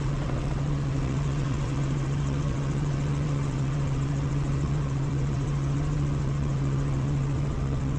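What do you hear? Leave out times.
Helicopter in flight heard from inside the cabin: a steady drone, with a strong low hum over a hiss and no change in pitch or level.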